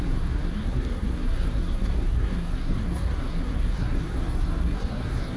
Gongyuan Rd., Zhongzheng Dist., Taipei City - Traffic Sound
In the park entrance, Traffic Sound